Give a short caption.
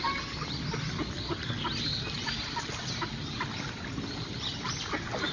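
A flock of mallards and other ducks feeding on the water, keeping up a busy chatter of many short, overlapping calls.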